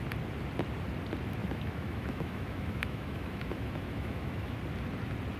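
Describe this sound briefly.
Steady rain falling on a river and its rocky bank, a constant hiss with scattered sharp ticks of single drops landing close by.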